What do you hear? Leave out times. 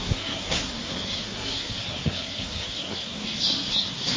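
Garden ambience: small songbirds chirping here and there in the background over a faint steady low hum.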